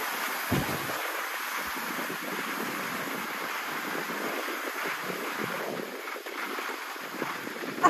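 Skis sliding and scraping over packed snow in a slow snowplough descent, a steady rough hiss, with wind on the microphone. A short sharp knock comes near the end.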